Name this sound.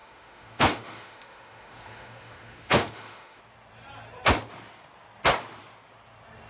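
pistol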